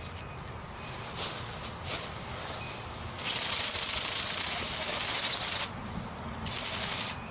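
Bionic Bird robotic bird's wings flapping at full speed: a fast, high-pitched fluttering buzz that starts about three seconds in and lasts a couple of seconds, followed by a shorter burst near the end.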